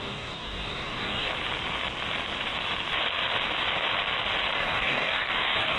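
Chopped onion sizzling in hot oil and browned drippings in a pot. A steady hiss jumps sharply louder about three seconds in as the onion hits the pan, and stays loud after.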